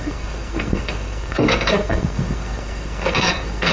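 Dishes and household things clinking and knocking as they are taken out of a wooden sideboard and set down, in a few short bursts of clatter. The loudest comes about one and a half seconds in, with another near three and a half seconds.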